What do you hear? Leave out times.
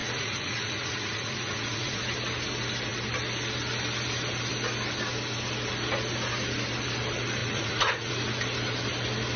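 Ribeye steaks sizzling steadily in butter in cast iron skillets, a constant frying hiss, with two brief clicks.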